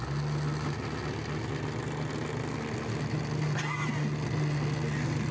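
Vibration motor of a homemade Hexbug-style robot switched on by remote, buzzing loudly and steadily as the robot shakes itself forward across a desk. It starts just after the beginning.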